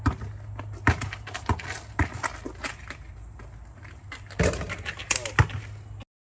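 A basketball being dribbled on a driveway, with sharp bounces about every half second to second over a steady low hum. A brief voice and a quicker run of bounces and thumps come near the end, and then the sound cuts off.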